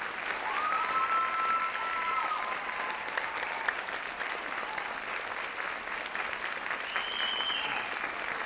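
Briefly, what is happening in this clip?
Theatre audience applauding steadily, many hands clapping at once.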